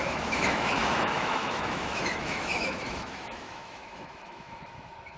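Freight train of covered hopper wagons rolling past on the rails, with short high wheel squeals in the first couple of seconds. The rumble then fades steadily as the end of the train moves away.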